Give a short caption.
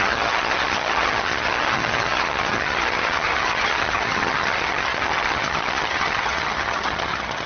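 Concert-hall audience applauding.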